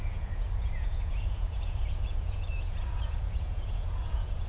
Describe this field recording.
08:00 Berlin, Buch, Mittelbruch / Torfstich 1